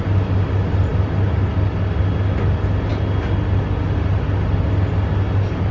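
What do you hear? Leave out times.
Steady low room hum with an even hiss above it, unchanging throughout, and no one speaking.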